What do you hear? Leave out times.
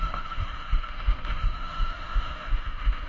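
Talaria Sting electric dirt bike being ridden over dirt, its electric motor whining with a pitch that drifts up and down as the throttle changes, over wind buffeting the microphone and tyre rumble.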